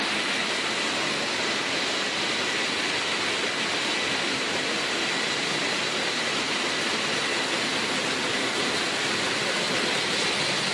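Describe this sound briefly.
LČCH 2 hop-picking machine running at work: a loud, steady mechanical rushing din with a constant high whine over it, as hop bines pass through and picked cones and leaves ride the conveyors.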